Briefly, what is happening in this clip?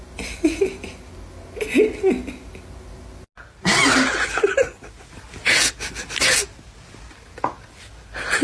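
A person laughing in repeated fits of quick, pulsing giggles with gasping breaths between, after a quiet start.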